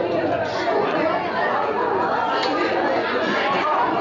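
Many people talking at once in a large room, a steady murmur of overlapping voices with no single speaker standing out: the chatter of diners at a busy buffet.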